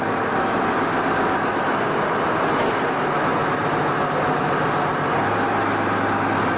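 Steady machinery noise: a constant rushing drone with a low hum running under it.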